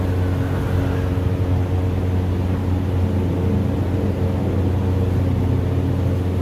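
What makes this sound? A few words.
machine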